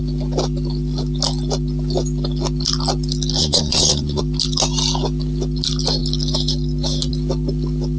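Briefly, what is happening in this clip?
Close-up mouth sounds of a person chewing rice, with short sharp clicks of a metal spoon against a plate.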